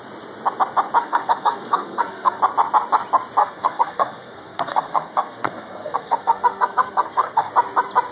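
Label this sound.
chicken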